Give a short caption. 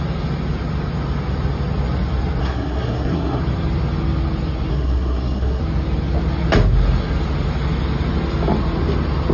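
Box-body Chevrolet Caprice engine idling steadily.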